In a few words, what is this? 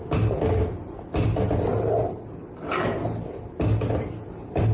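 spatula stirring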